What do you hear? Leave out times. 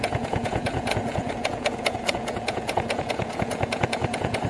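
Electric sewing machine stitching a strip of lace onto fabric, its needle running in a fast, even rhythm of strokes with a steady motor hum.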